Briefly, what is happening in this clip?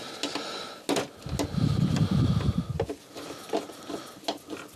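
Irregular clicks and knocks of small parts being handled, with stretches of low rubbing or scraping. These are hands working inside an opened CD player.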